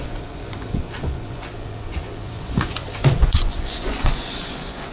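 Handling noise as a hand-held camera is moved about: low rubbing and rumbling with a few knocks, and a cluster of thumps ending in a sharp click about three and a half seconds in.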